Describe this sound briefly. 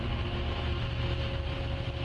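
Sounder commuter train passing.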